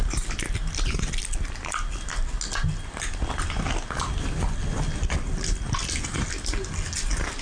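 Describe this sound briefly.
A Samoyed chewing and crunching pieces of fresh coconut meat close to a microphone: a dense, irregular run of sharp crunches and wet mouth clicks.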